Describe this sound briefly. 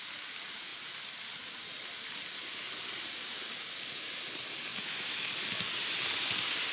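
KATO N-gauge 185 series 200 model train running on its track: the whir and rolling hiss of the motor and wheels on the rails.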